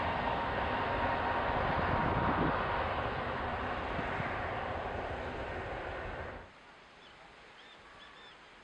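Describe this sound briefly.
easyJet Airbus A321neo's CFM LEAP-1A turbofans at takeoff power during the takeoff roll: a loud steady roar with a high, steady fan tone.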